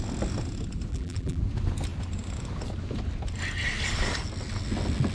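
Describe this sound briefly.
Steady low wind rumble on the microphone and water against a fishing kayak's hull, with scattered clicks and knocks as a spinning reel is cranked.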